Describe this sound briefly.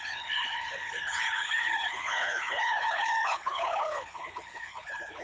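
Several Sweater-line gamecocks crowing in the yard, one call after another and often overlapping.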